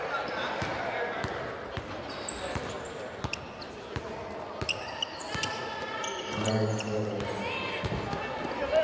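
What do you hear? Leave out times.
Basketball being dribbled and bounced on a hardwood gym floor, short sharp knocks scattered through, under players' and spectators' voices calling out in a large, echoing hall.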